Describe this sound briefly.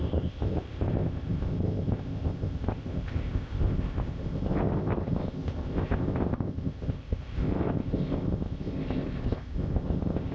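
Wind buffeting a GoPro's microphone: a loud, irregular, gusting low rumble, with surf washing on the shore under it.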